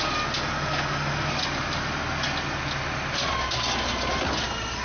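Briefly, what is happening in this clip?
Garbage truck engine running with a whine that rises and falls, broken by about six loud bangs as trash bins are slammed against the truck's hopper. Late on, the engine surges louder with a deep rumble.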